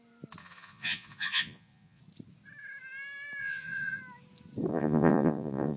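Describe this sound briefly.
Two cats yowling at each other in a territorial standoff: four long, drawn-out calls that waver and bend in pitch, with short sharp noisy bursts between them.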